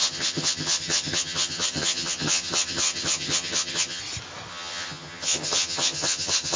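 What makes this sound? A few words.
blowing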